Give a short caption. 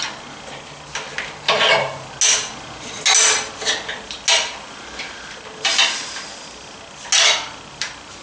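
Metal wrench clinking and clicking irregularly on the oil drain fitting as it is run in and tightened down in the engine's drain hole, with several sharper clanks.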